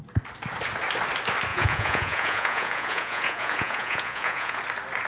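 Audience applauding, starting just after the session's closing thanks, with a few low thumps near the start, and fading away near the end.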